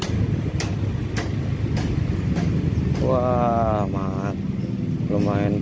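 Motor scooter running at low speed, a steady low rumble of engine and road noise, with a light click repeating a little under twice a second through the first half.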